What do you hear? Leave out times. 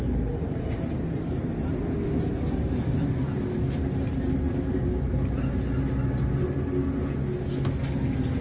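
NefAZ-5299 city bus driving along, heard from inside the passenger cabin: a steady engine and drivetrain hum with road noise.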